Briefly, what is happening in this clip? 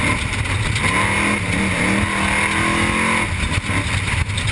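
Desert off-road race truck's engine running hard at speed, heard from inside the cockpit, its pitch rising and falling with the throttle.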